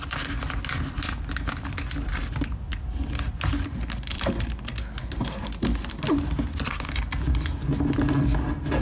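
Thin sheet of origami paper being folded and creased by hand: irregular rustling and crinkling with many small, sharp crackles.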